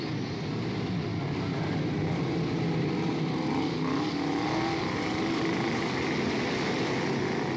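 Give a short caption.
Engines of several racing riding lawn mowers running together in a continuous buzz.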